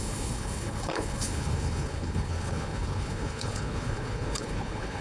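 Steady low rumble of street traffic, with one sharp knock about a second in and a few faint clicks later.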